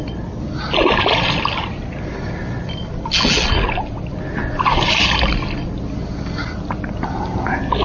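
Hooked redfish thrashing and splashing at the surface of shallow water: four separate splashes a few seconds apart, the first and last the sharpest.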